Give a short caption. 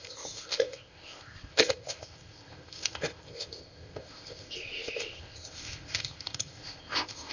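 Birds chirping in short repeated calls over scattered sharp clicks and knocks.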